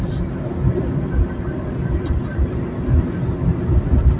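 Acura TL cabin noise at a steady cruise: low engine and road rumble heard from inside the car.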